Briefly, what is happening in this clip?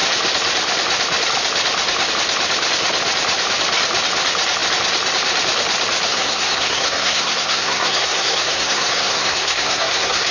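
Homemade motorised soil riddle running: a single-phase electric motor drives reduction pulleys and a crank arm that shakes the sieve tray, giving a steady, fast rattle as stony soil is graded through the mesh.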